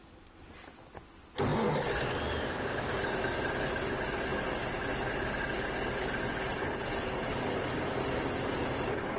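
Vintage Austin Chummy's engine started: it catches suddenly about one and a half seconds in and runs steadily, then dies away near the end.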